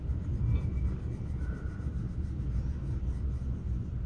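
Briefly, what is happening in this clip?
Coloured pencil scratching on paper as a cabochon outline is shaded in quick repeated strokes.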